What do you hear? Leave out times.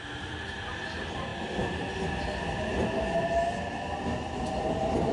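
JR West 225-series electric train pulling out of the platform: the whine of its traction motors rises in pitch as it accelerates, over the rumble of its wheels on the rails.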